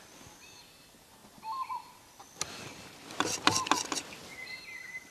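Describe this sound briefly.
Birds calling.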